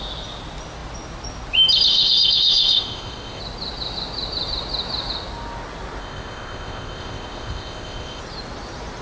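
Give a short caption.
Small songbirds chirping, with several short rapid trills over a faint steady hiss.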